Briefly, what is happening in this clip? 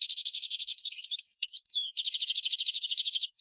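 European goldfinch singing.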